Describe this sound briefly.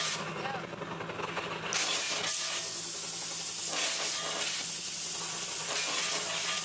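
Stage special effects going off: two short blasts of hissing smoke jets.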